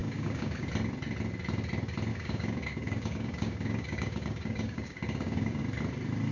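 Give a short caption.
Honda CB motorcycle with a GL100-based single-cylinder four-stroke engine being kick-started. A few kicks.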